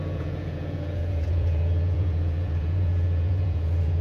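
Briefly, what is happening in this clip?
Tractor diesel engine running steadily under load while pulling a subsoiler through the field, a constant low drone.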